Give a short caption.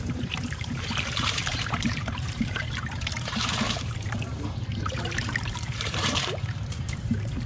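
Water splashing and trickling in a muddy fish tank where a plastic bucket is dipped.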